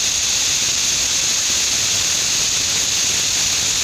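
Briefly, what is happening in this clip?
Steady, loud rushing hiss of wind and road noise at a motorcycle-mounted camera while riding at speed; no engine note stands out.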